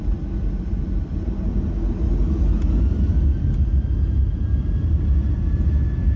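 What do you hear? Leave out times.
Boeing 737-700's CFM56-7 engines heard inside the cabin from a window seat: a steady low rumble.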